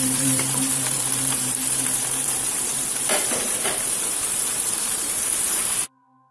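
Battered enoki mushrooms deep-frying in hot oil in a wok: a steady sizzle with fine crackling, and one sharper knock about three seconds in. The sizzle cuts off suddenly about five and a half seconds in.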